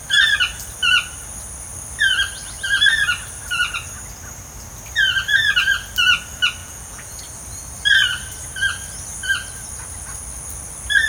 Soundscapes > Nature
Toucans calling
Two toucans are calling in La Fortuna, Costa Rica. Recorded with an iPhone 12 Pro.
birds, toucan, toucans